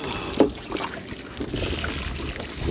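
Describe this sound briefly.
Water dripping and splashing around a small boat as a fishing net is hauled in from floodwater, with scattered knocks against the boat and a low wind rumble on the microphone.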